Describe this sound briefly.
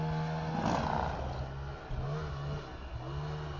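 Snowmobile engine revving under throttle.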